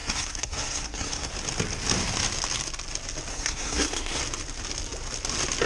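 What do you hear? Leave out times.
Clear plastic trash bags and wrapping crinkling and rustling as they are handled and pulled apart, with scattered crackles.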